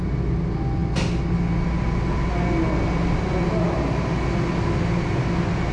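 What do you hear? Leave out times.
Toronto Rocket subway car standing at a station platform, its onboard equipment giving a steady hum with a few thin tones.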